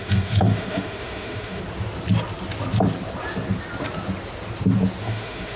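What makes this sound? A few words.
knife chopping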